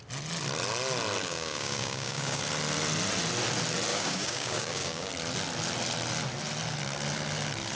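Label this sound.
derby cars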